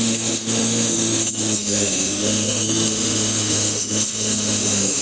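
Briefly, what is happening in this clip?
Flymo Chevron 32 corded electric rotary lawnmower running while cutting grass: a steady motor whine with scattered sharp ticks.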